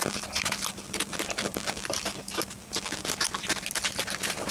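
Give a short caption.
Protective plastic film being peeled off an aluminium composite panel: a faint, irregular crackling and tearing.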